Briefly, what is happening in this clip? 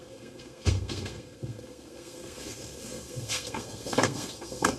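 A cloth wiping the inside of an empty metal kadhai on the stove, with scattered light knocks and scrapes of the pan.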